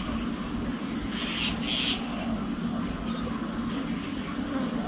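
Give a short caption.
Steady high-pitched insect trilling with scattered short bird calls throughout, some shrill and some lower, over a low steady hum.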